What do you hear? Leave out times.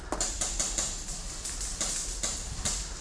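Irregular sharp ticks and cracks of airsoft gunfire, with BBs striking plywood walls, in scattered clusters.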